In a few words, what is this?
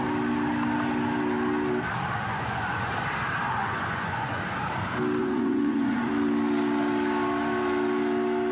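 steam whistle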